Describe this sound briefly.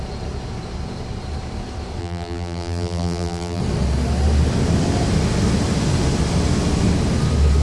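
Caterpillar C13 ACERT diesel engine of a 2009 NABI 40-SFW transit bus, heard from the back seat inside the bus, running steadily at low revs with a faint whine.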